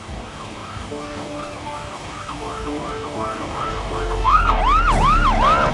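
Ambulance siren in a fast yelping sweep, about three rises and falls a second. It grows much louder about four seconds in as the ambulance arrives, then cuts off just before the end.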